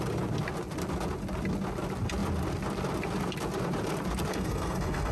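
Rain falling on a car's windshield and roof, heard from inside the car, with scattered sharp drop ticks on the glass over a steady low rumble.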